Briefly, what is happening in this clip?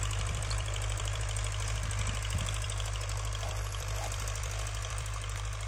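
Farmtrac tractor's diesel engine running steadily under load while pulling a disc harrow.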